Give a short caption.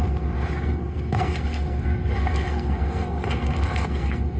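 Wooden spoon stirring stiff cookie dough in a plastic bowl: soft scraping, with a handful of sharp knocks of the spoon against the bowl, over a steady low hum.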